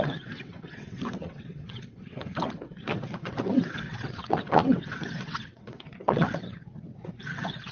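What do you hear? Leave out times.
Short, irregular grunts and exclamations from an angler fighting a freshly hooked fish on a hard-bent spinning rod, mixed with rod and boat handling knocks.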